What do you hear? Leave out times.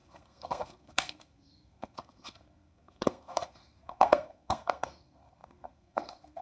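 Hard-shell glasses case handled in the hands, its lid worked open and shut on a broken hinge tied together with cord: irregular sharp clicks and knocks of the shell.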